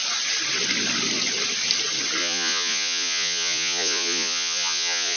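Mountain stream flowing steadily, with a continuous high-pitched insect drone.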